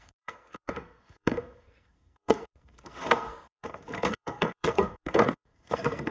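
A string of knocks and thumps as a plastic baby doll is carried and set down in a toy bed, the doll and the bed's sides bumping together.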